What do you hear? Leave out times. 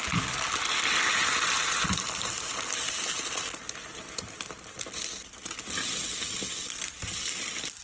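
Oil sizzling in a rectangular nonstick egg pan, first under a rolled egg omelette.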